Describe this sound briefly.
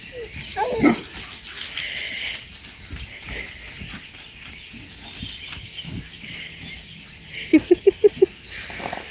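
Dogs at rough play.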